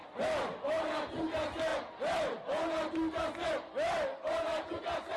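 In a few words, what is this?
crowd chant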